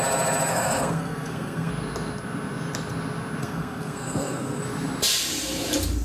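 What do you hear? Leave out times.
SkyfireCNC SVM1VMC CNC mill running a tool change.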